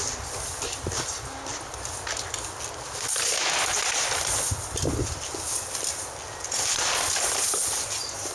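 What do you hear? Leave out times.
Armoured combat sparring: three flurries of sword blows striking shields and armour.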